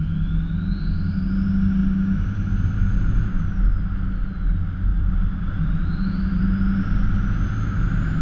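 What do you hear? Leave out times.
Ford F350 pickup driving, with a steady low rumble of engine and road noise.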